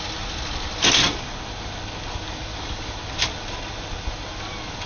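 Rock-Ola 447 jukebox selection mechanism working after a title is selected: one loud mechanical clunk about a second in and a lighter click a couple of seconds later, over a low steady hum from the machine.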